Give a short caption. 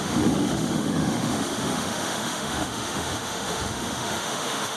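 Steady rain falling.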